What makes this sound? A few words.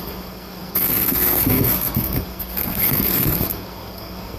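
foil liner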